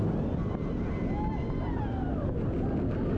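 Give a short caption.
Riders screaming and yelling over a steady rush of wind and track noise as the SheiKra dive coaster's train plunges and runs its course.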